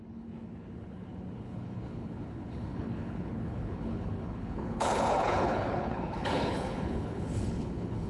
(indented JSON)
{
  "title": "Uk - Int Ambience 2 Weyland House corridor – Robsart Street SW9 London",
  "date": "2010-08-20 13:06:00",
  "description": "Urban landscape. A high tower coucil block, ovepopulated.\nRecording interior wildtracks trying to fit the busy buildings life.",
  "latitude": "51.47",
  "longitude": "-0.11",
  "timezone": "Europe/London"
}